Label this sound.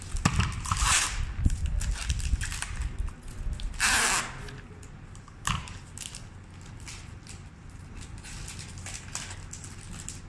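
paper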